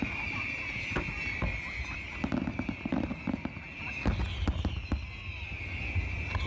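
Fireworks going off: a quick, irregular series of sharp bangs and crackles from bursting shells over a steady high-pitched whine. Deeper booms set in from about four seconds in.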